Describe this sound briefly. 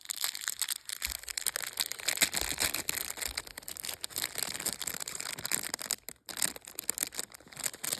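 Crinkling and rustling of a clear plastic bag and paper towel as an ammolite specimen is unwrapped by hand.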